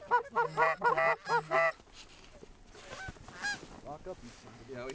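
Canada goose honks and clucks: a loud, rapid run of calls for about two seconds, then fainter, scattered honks.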